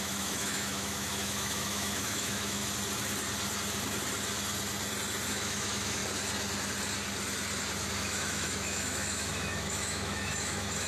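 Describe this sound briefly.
Two PDTHR-300 truck-mounted water well drilling rigs running together under test: a loud, steady din of engines and air compressor while drilling, with compressed air blasting dust and cuttings out of the holes.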